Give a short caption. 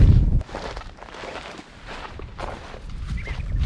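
Footsteps of people walking on a sandy track through dry grass, with wind buffeting the microphone in two stretches.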